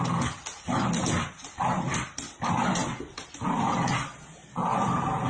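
Bull terrier growling in a run of repeated bursts, about one a second, while tugging a suction-cup rope toy.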